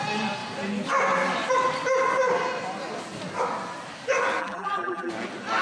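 A dog barking and yipping in short, sharp barks: a quick run of them in the first half and another about four seconds in, with voices underneath.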